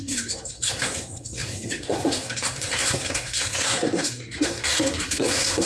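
Washing up at a kitchen sink: a run of short clinks and knocks of dishes and a plastic container, with water splashing.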